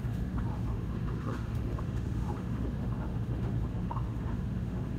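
Aquarium water trickling and dripping steadily, with faint scattered ticks.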